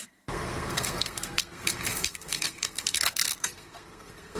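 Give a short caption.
A steel train wheel rolling over objects laid on the rail and crushing them, with cracking and breaking, in several short segments that change abruptly.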